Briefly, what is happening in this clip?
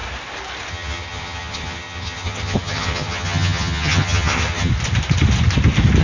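Heavy stormy rain pouring, with many drops pattering and ticking on hard surfaces.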